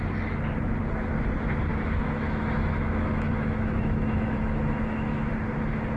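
A mobile truck crane's engine running steadily under lifting load, a continuous low hum with rumble beneath it.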